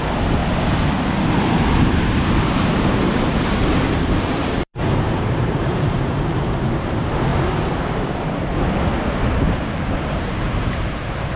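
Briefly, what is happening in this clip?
Atlantic surf breaking and washing over a flat rock shelf, with wind buffeting the microphone.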